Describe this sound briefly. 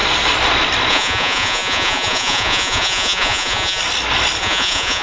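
Motor-driven wood lathe running as a hand chisel cuts a spinning wooden rolling pin blank, a steady, loud, rough cutting noise with a faint steady whine from the machine.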